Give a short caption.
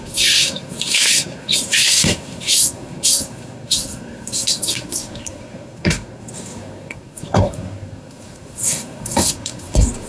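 Wet, sticky peeling and tearing of fat and sinew being stripped from a raw wagyu beef knuckle, in many short rasping pulls with a few sharp clicks.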